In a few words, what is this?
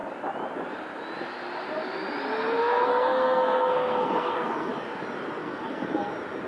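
RC jet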